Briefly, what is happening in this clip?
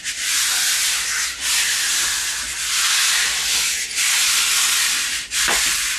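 Bare palms rubbing the back of a sheet of Fabriano Rosaspina paper on a gel printing plate, burnishing it to lift the print.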